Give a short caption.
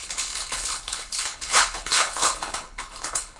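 Foil wrapper of a 2023 Bowman Baseball card pack being torn open and crinkled by hand.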